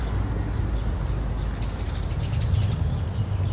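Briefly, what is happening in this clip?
Crickets chirping steadily, a continuous high trill, over a low steady hum.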